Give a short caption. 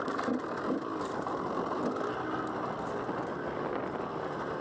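Enduro dirt bike engine revving up and easing off again and again as the rider works the throttle over a rocky trail, with a few sharp knocks.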